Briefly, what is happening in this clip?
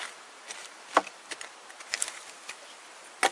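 Hatchet chopping at a charred log: several sharp, irregularly spaced blows, with lighter knocks between them.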